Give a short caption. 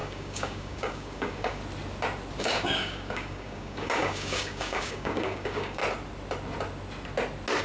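Scattered, irregular light taps and clicks of someone moving about in flip-flops and handling a plastic bucket and a folding stool.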